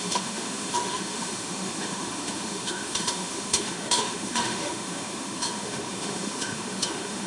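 Metal spoon stirring food in a steel cooking pot, scraping and clinking irregularly against the metal, over the steady hiss of a small gas stove burner.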